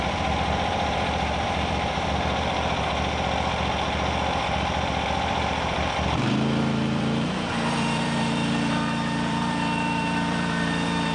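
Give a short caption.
Small gasoline engine running a portable bandsaw sawmill as the saw head is pushed along a log, cutting a board.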